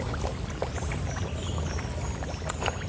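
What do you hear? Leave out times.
Koi crowding and gulping at the pond surface: many small, irregular splashes and slaps of water over a steady low rumble.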